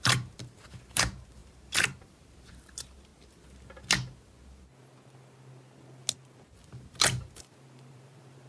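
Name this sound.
slime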